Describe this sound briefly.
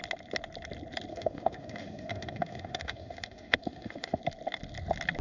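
Underwater reef ambience picked up by the camera: a dense, irregular crackle of clicks over a steady hum, with a few louder pops.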